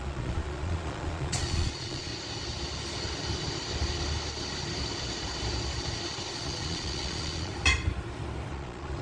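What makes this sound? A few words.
air motor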